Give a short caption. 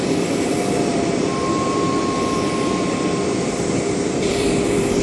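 Steady jet aircraft noise from a parked airliner: an even rumble and hiss with a constant droning hum. It begins suddenly and stays level throughout.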